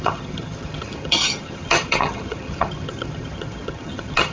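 Large fixed-blade knife slicing radishes on a wooden cutting board: a handful of irregular sharp clicks as the blade meets the board, with a brief scrape about a second in.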